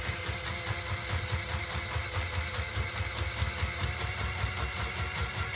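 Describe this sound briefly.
Ryobi 18-Volt ONE+ P4001 cordless drain auger motor running in reverse, steadily turning the cable drum as the cable is drawn back out of the drain, with a low hum and rapid even pulsing.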